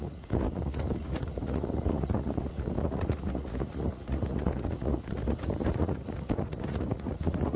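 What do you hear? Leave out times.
Wind buffeting the microphone aboard a moving passenger train, over the steady running rumble of the train.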